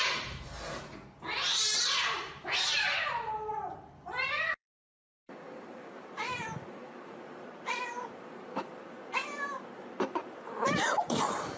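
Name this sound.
cat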